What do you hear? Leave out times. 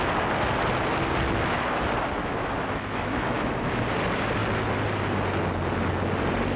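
Aprilia Tuono 1000 R's V-twin engine pulling hard, its revs climbing and dropping again and again as the bike accelerates and backs off between bends, over a steady rush of wind on the microphone.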